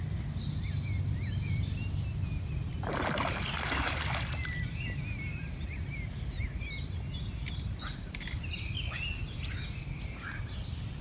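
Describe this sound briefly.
Lakeside outdoor ambience: a steady low rumble of wind on the microphone, with small birds chirping throughout.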